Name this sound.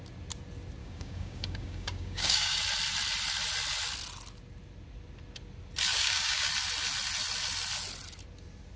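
power ratchet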